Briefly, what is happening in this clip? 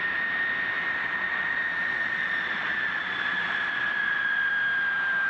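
De Havilland Venom jet fighter's engine running, a steady turbine rush with a loud high whine that slowly falls in pitch.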